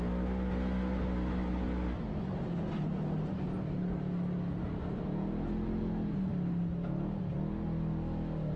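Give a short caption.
Side-by-side UTV engine running under load, heard from the cab, its pitch rising and falling over and over as the throttle is opened and eased off along the trail.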